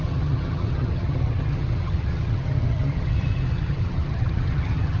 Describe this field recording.
Lake voice, Traffic Sound, Yacht on the lake, Tourists, Very hot days